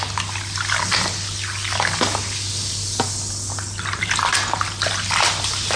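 Cola sloshing and fizzing as smartphones are shaken around submerged in it, with irregular sharp clicks and knocks throughout.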